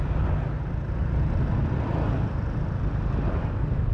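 Motorcycle engine running at a steady cruise, heard from the rider's seat, with an even rush of road and wind noise over a low, unchanging engine note.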